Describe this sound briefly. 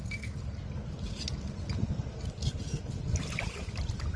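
Shallow seawater trickling and lapping, over a steady low rumble, with scattered short clicks and scrapes from the knife work on the fish.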